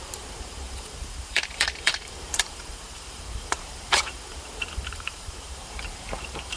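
Sharp clicks and clacks of a shot-up zamak-bodied P.A.K. blank-firing pistol being worked and pulled apart by hand. There are three loud clacks in quick succession a little over a second in, a few single clicks after them, and lighter ticks in between.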